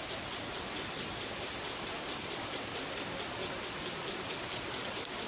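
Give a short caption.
Water sprinkler spraying: a steady high hiss that pulses in a fast, even rhythm.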